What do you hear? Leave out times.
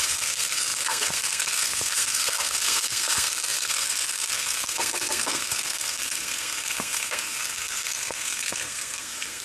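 Rice, broccoli, cod and shrimp sizzling in a hot divided skillet on the stove, with a utensil scraping and clicking against the pan as the food is stirred and scooped.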